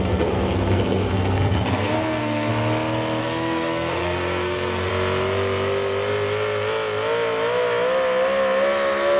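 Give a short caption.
Supercharged engine of a modified 4x4 pulling truck running hard under load on a pull.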